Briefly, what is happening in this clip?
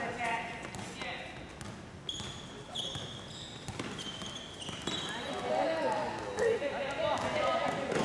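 Basketball being dribbled on a hardwood gym court during play.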